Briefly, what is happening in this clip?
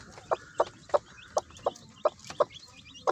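Chicken calls: a broody hen giving many short clucks to her newly hatched chicks.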